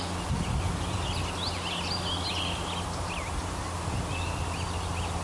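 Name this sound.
bird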